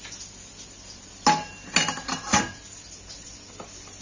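Metal bowl clinking against the rim of a stainless steel stand-mixer bowl a few times in quick succession around the middle, each knock ringing briefly, as six raw eggs are tipped in. A couple of fainter knocks follow near the end.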